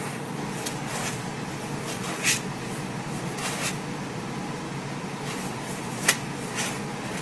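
A ferret digging in a tub of dry long-grain rice: the grains rustle and scatter in short scratchy rushes as he paws and burrows, the sharpest about two and six seconds in.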